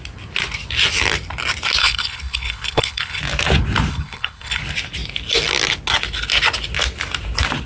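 Red origami paper rustling and crinkling as fingers fold and open it, in short scattered rustles with a sharper crinkle about five seconds in.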